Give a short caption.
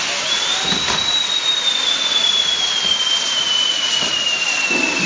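Castillo fireworks tower burning: its fire wheels spray sparks with a loud, steady hiss.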